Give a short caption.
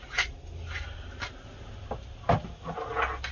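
Hard plastic parts being handled, rubbed and scraped, with scattered sharp clicks and knocks, as a homemade ABS dash kit is trimmed and test-fitted.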